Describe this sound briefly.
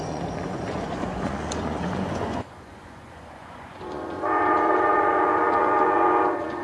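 Train horns.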